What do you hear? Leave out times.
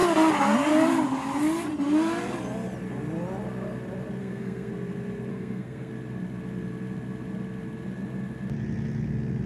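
Drift car sliding through a bend.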